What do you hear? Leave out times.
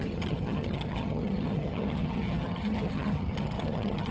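Wind buffeting the microphone over the rolling noise of a mountain bike on a dirt road, with a steady low hum and scattered short rattles and knocks.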